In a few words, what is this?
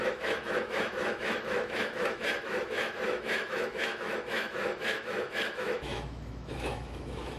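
file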